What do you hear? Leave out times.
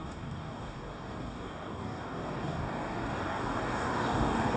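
Scania 113M truck's diesel engine running as it pulls a loaded cement tanker along the street.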